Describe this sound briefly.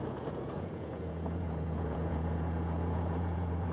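Motorcycle engine running at road speed under wind and road noise, its pitch stepping up a few times as it speeds up.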